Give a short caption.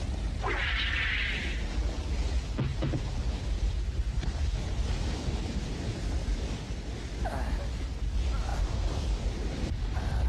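Sea-and-wind ambience for sailing ships: a steady low rumble.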